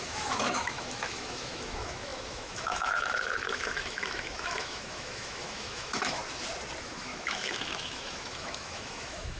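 Liquid pouring in short spells, with a couple of sharp knocks, one about five and a half seconds in and one near eight.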